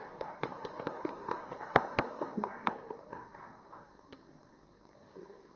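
Audience applauding: a loose scatter of individual hand claps that thins out and dies away about four seconds in.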